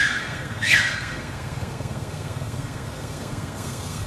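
Macaque calls: two short shrill screeches, each falling in pitch, in the first second. After them comes a steady background hiss.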